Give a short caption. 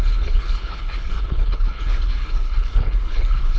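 Wind buffeting the action camera's microphone over the sloshing of sea water around a stand-up paddleboard, with a few sharp paddle splashes.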